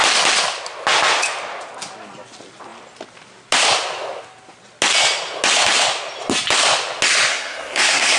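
Handgun shots fired in a practical pistol stage, about ten in irregular strings, some in quick pairs, each sharp crack followed by a long echoing fade.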